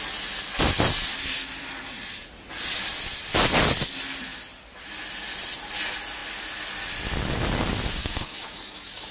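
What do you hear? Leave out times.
Fiber laser cutting head working an aluminium profile.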